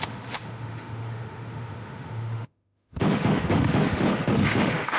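Two sharp clicks over a low hum, then after a brief dropout a loud, rapid string of gunshots.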